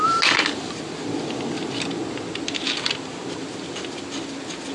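Plastic timing chain guide and chain being handled on a Saab B235R engine: a brief squeak, then a sharp click about half a second in, followed by a few faint clicks and light rattles.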